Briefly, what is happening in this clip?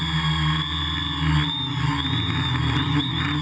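Multirotor drone's electric motors and propellers in flight, heard from a camera mounted on the drone: a loud, steady whine with a low hum beneath, its pitch wavering a little as the drone turns.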